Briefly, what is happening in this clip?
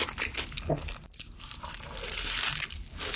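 Close-miked chewing of a mouthful of burger with the lips closed: a dense, continuous run of small crackling clicks, broken by a few short pauses.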